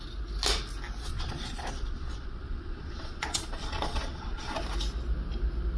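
Hard plastic toy parts being handled and a sticker pressed onto them: faint rubbing and light clicks, with one sharper plastic click a little under half a second in.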